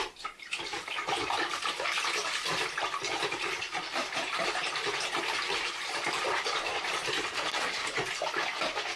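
Wire whisk beating a thin liquid blini batter mixture in a plastic bowl: a fast, steady run of light scraping and clicking strokes of the wires against the bowl.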